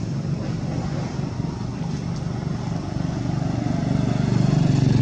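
Motorbike engine running as it passes on the road, with a steady low hum that grows louder near the end as an engine comes closer.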